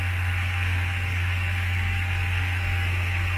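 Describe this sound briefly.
Steady low electrical hum with hiss from the narrator's microphone, no voice.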